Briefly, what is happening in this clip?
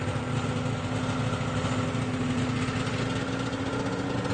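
Yamaha Phazer II snowmobile's two-stroke twin engine running at idle, its pitch wandering slightly up and down.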